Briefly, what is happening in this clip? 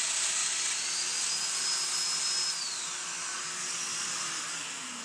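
Festool Domino joiner running with its dust extractor while plunging a mortise into a maple drawer side: the motor's high whine dips in pitch under load mid-cut, recovers.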